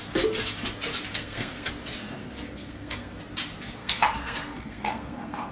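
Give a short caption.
A Samoyed's claws clicking and tapping on the floor in quick, irregular steps as it prances about.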